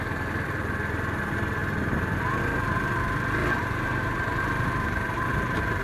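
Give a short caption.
Motorcycle engine running steadily at low speed.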